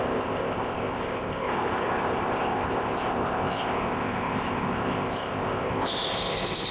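An insect chirping: one burst of rapid, high-pitched pulses lasting about a second, near the end. Under it is a steady hiss of outdoor background noise that steps up about one and a half seconds in.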